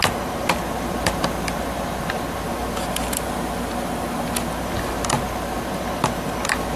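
Scattered light clicks and taps from a handheld video camera being handled and zoomed, about eight at uneven spacing over a steady hiss.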